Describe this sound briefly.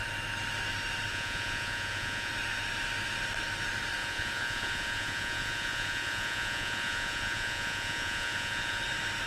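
Steady drone of a C-130J's four turboprop engines and propellers, heard from inside the cargo hold with the paratroop door open, so that the rush of air past the door mixes with a steady engine hum and whine.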